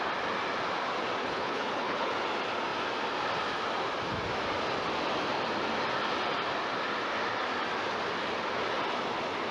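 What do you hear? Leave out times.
Freight train wagons loaded with semitrailers rolling past close by: a loud, steady rush and rumble of wheels on rail.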